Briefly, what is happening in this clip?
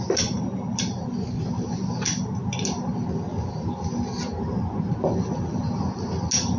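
Pizza cutter rolling through soft dough on a wooden countertop.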